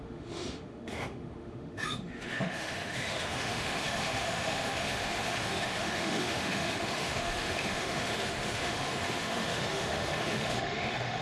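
Kitchen tap running into a stainless-steel sink, the stream splashing on the basin and over a hand and a glass. It starts with a few short spurts, then runs in a steady stream.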